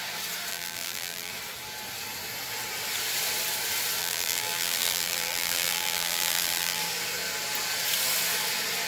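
Leaf blower running steadily: a constant motor hum under a loud rush of air.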